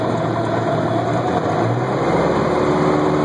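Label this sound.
airplane engine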